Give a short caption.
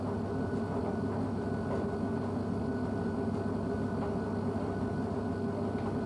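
Blomberg WNF9448 front-loading washing machine tumbling its load during the conditioner rinse: a steady motor hum as the drum turns, with water and clothes sloshing.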